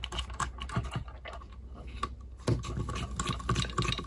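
Small T8 Torx screwdriver turning screws into a router's plastic fan housing, lightly snugging them down: a scatter of light clicks and ticks from the bit, screws and handled parts, with one sharper click about two and a half seconds in.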